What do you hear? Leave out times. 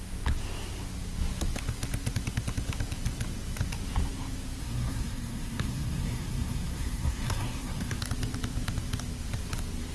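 Scattered light taps and clicks from hands on a computer over a steady low hum. Three sharper knocks stand out.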